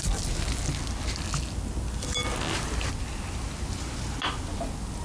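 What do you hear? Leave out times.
Silicone spatula folding egg-yolk batter into meringue in a glass bowl: soft wet squishing and scraping, with a few short taps against the bowl.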